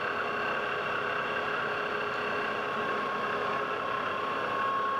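Metal lathe running steadily, its drive giving a steady mechanical whine with several held tones over a busy hum.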